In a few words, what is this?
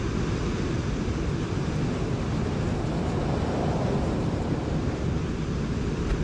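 wind and waves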